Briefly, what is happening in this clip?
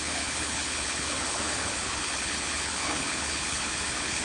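CNC router's 9 kW spindle and boring unit running steadily while machining a board panel: a steady high whine over a hiss.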